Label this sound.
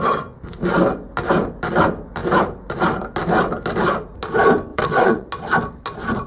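metal file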